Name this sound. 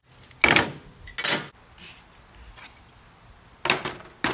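power tool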